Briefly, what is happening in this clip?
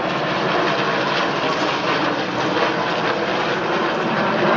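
Engines of a three-plane formation flying overhead, a steady, even noise.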